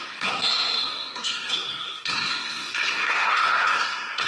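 A volleyball struck again and again in a rally: about five sharp hits, roughly one a second, each echoing in a large gym hall, with shoes squeaking on the court floor between them.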